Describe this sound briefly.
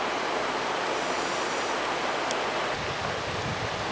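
Rushing whitewater of a fast river current, a steady hiss.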